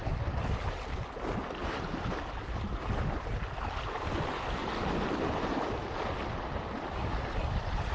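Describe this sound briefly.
Sea washing against a rocky shore with wind buffeting the microphone: a steady rushing hiss and low rumble.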